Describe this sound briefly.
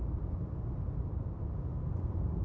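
Steady low rumble of road and engine noise inside a moving car's cabin, with a few faint ticks.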